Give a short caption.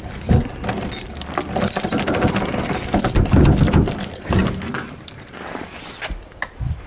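A bunch of keys on a ring jangling, with sharp clicks and rattles as one key is worked into a brass doorknob lock and turned.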